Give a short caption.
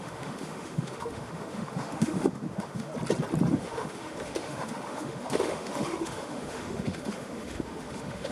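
Wind buffeting the microphone in irregular gusts over a steady rush of water.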